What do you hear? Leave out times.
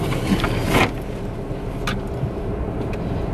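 Rustling and brushing of a jacket being pulled off and a paper takeout bag being handled, with scattered soft knocks, over a steady low hum.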